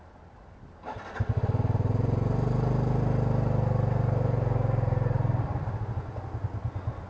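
Motorcycle engine of a Cambodian tuk tuk (remork) starting about a second in, running fast and steady, then dropping to a lower, pulsing run about five and a half seconds in.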